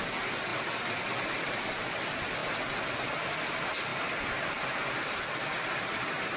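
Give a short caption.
Torrential rain pouring down on tree leaves and splashing on paving stones, a steady, even hiss with no let-up.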